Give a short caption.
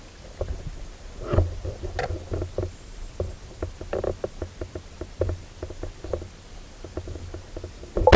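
Muffled underwater sound of a diver moving among river rocks.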